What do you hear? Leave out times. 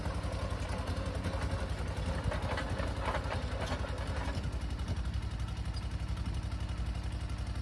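John Deere 440 crawler dozer's engine running steadily as the machine moves on its tracks.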